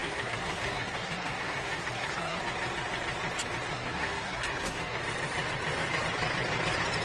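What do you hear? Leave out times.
Steady vehicle engine running sound.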